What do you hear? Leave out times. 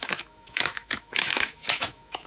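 Foil surprise-bag packet crinkling and rustling in the hands, a run of short crackles, as the opened bag is handled and its paper insert card is slid out.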